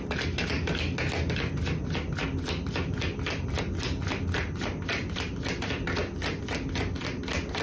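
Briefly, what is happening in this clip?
A deck of reading cards being shuffled by hand.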